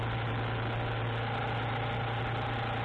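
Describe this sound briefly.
1987 BMW R80RT's air-cooled flat-twin engine running at road speed, heard close up from the engine bar over a steady rush of wind.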